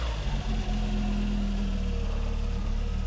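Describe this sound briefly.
Audi 5000 CS Quattro turbocharged five-cylinder engine running.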